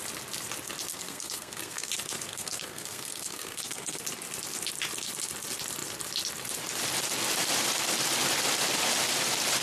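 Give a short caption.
Light rain with scattered single drops tapping, the kind dripping off a roof's eaves.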